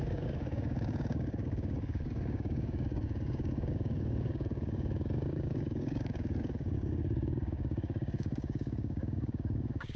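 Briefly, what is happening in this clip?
KTM four-stroke dirt bike engine running under load as it is ridden over a rough, muddy track, its note rising and falling with the throttle, heard loud and close from the bike itself.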